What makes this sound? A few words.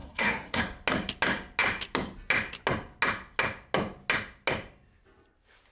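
metal knocks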